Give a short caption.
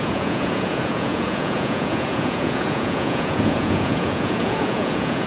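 Floodwater pouring over a low dam spillway and churning through white-water rapids: a steady, loud rush of water.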